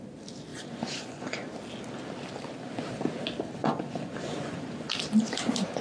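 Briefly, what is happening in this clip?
Gloved hands handling a stethoscope and small instruments over a cotton patient gown.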